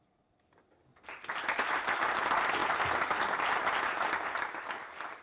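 Audience applauding: a quiet start, then many hands clapping about a second in, beginning to fade near the end.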